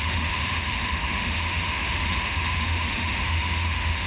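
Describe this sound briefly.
Sonex light aircraft's engine and propeller running steadily in flight, heard from a camera mounted outside below the wing, with wind noise over it.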